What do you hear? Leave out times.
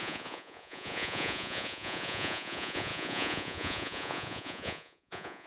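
Thin clear plastic bag crinkling and rustling as it is pulled off a moulded plastic toy building.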